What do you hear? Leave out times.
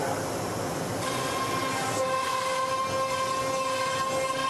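Patriot 4x8 CNC router's 5 hp HSD spindle running at high speed as it cuts a groove in a sheet on the vacuum table.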